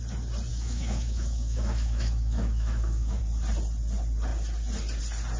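Horses munching and rustling hay, with many short, irregular crunches over a steady low rumble.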